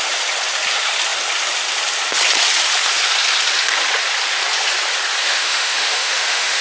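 Thin waterfall spattering down a rock face: a steady, even hiss of falling water, with a sharp click near two and a half seconds in and another a second and a half later.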